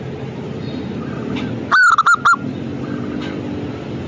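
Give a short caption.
Zebra dove (perkutut) cooing.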